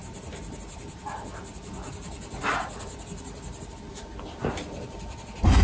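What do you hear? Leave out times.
Coloured pencil shading on heavy cartridge drawing paper: a faint, steady scratching of the lead. A few soft knocks are mixed in.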